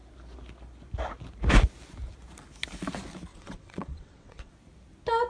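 Handling noises: scattered knocks and rustles as a phone and a padded camera bag are moved about, the loudest a thump just under two seconds in. Near the end a boy starts humming a few held notes.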